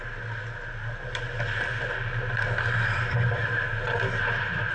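Ice hockey play around the net: skates scraping the ice and sharp clacks of sticks and puck, getting busier and louder from about halfway through as players close in on the goal, over a steady background hum.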